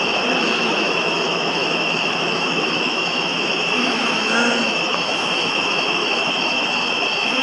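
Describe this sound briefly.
Steady night chorus of crickets: a continuous high trill with no break.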